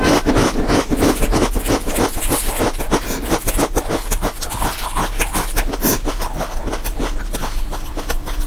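Close-up crunching and chewing of crisp stacked potato chips, a dense run of sharp cracks, mixed with the crinkle of the plastic bag that holds the chips.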